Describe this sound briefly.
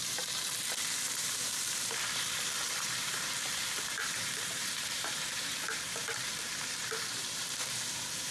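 Minced garlic sizzling in oil in a nonstick pot, stirred with a spatula that clicks and scrapes against the pan.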